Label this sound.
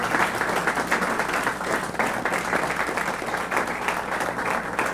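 applause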